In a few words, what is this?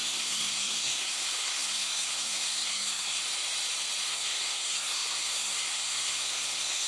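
electric drill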